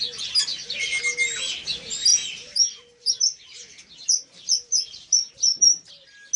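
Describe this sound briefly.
Caged parrots calling in an aviary.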